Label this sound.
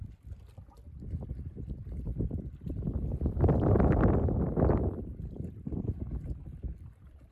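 wind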